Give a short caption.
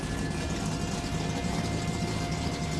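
Chevrolet 502 cubic-inch big-block V8 in a Malibu race car, running steadily.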